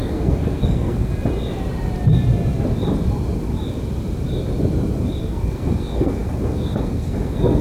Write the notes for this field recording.
New Year 2022. EM 172's on a Jecklin Disc via SLC-1 to Zoom H2n